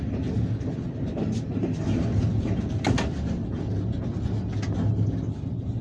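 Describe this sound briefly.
Cab of a class 163 electric locomotive under way: a steady low rumble and hum of the running locomotive, with irregular sharp knocks of the wheels crossing points and rail joints.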